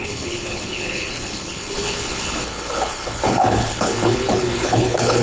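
Chopped banana flower and onion sizzling faintly in an open metal kadai. From about three seconds in, a metal spoon stirs it, scraping and clicking against the pan.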